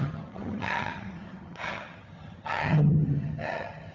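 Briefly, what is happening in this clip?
Man doing dumbbell half burpee presses.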